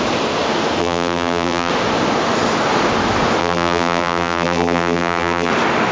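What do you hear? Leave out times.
A steady, even rushing hiss, with no separate sounds standing out.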